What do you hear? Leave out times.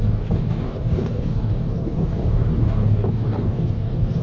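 Steady low hum of a boat's engine idling, with wind on the microphone.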